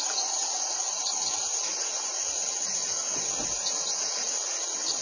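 Steady high-pitched chorus of insects.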